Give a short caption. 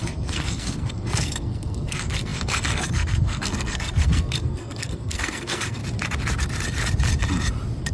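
Flat pry bar scraping and rubbing under Tamko Heritage asphalt shingles, breaking the sealant strips that bond the tabs to the course below.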